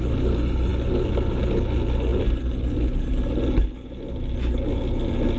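Metal lathe running and taking a light cut on a metal part: a steady motor-and-drive hum with cutting noise. A sharp click about two-thirds of the way through, after which the sound dips briefly and builds back up.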